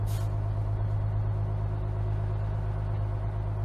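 Engine of a 1982 American LaFrance fire engine running steadily, heard from inside its open cab as a deep, even drone. A brief hiss comes just after the start.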